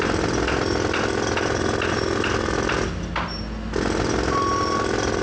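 Jackhammer hammering in fast, even strokes. It stops for about a second near the middle, then starts again. A short beep repeats a few times in the second half.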